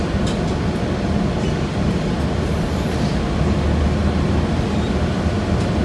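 Steady low rumble of a King County Metro city bus heard from inside the cabin as it drives on a wet road, with a few faint clicks.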